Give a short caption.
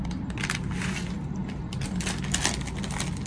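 Plastic potato chip bag crinkling and crackling as it is handled and pulled open.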